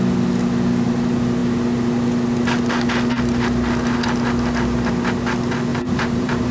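Steady low electrical hum of room tone, with faint rustling and small irregular clicks starting about two seconds in as the handheld camera is moved and handled.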